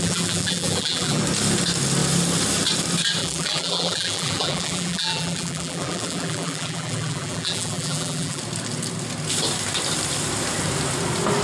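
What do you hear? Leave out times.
Vegetables and egg sizzling in a steel wok.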